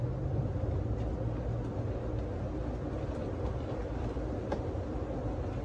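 Honey bees buzzing as a steady, dense low hum from a swarm disturbed while being knocked into a cardboard box.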